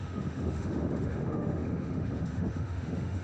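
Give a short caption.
Steady engine and road noise of a utility vehicle driving along a rough dirt track, heard from the back of the moving vehicle.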